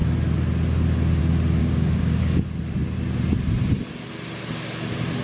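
An engine running steadily with a low hum; its lowest part drops away about three and a half seconds in, with a few light knocks just before.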